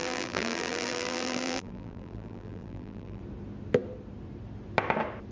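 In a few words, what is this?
blender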